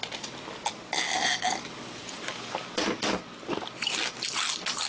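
Close-mouthed eating sounds: swallowing a drink, then chewing crunchy uncooked ramen noodles, with scattered crunches and two sharp ones about three seconds in.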